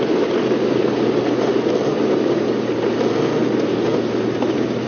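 Safari game-drive vehicle's engine idling, a steady low hum under an even rumble.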